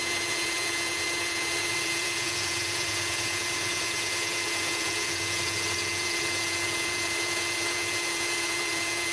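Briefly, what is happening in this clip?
Cordless drill running steadily with a core bit grinding into a glass bottle, the cut kept wet by a trickle of hose water. The motor's whine stays at an even pitch throughout.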